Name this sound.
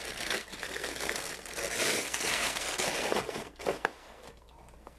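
plastic bag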